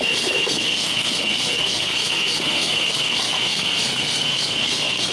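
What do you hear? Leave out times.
Forest insect chorus.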